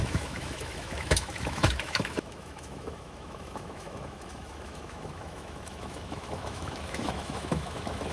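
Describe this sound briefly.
Hyundai Santa Fe SUV driving through a shallow, stony stream: water splashing and churning around the tyres, with stones knocking under them, over a low vehicle rumble.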